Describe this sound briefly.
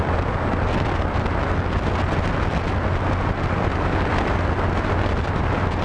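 Onboard audio from a HobbyKing SkyEye electric pusher FPV plane in flight: wind rushing over the airframe and microphone, over a steady low drone from its motor and propeller.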